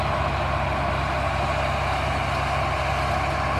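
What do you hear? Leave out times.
Bobcat T200 compact track loader running with a steady low engine drone.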